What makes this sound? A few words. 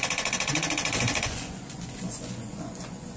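machine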